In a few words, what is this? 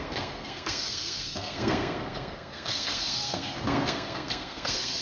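air feeder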